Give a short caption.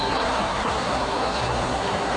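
Steady outdoor background hiss.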